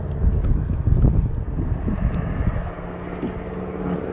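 Wind buffeting the microphone in gusts, over a steady low hum.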